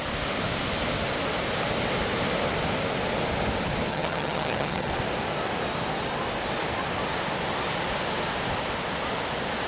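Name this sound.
ocean waves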